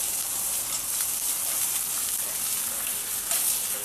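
Steak searing on a very hot cast-iron grill plate over glowing charcoal: a steady sizzling hiss with occasional crackles.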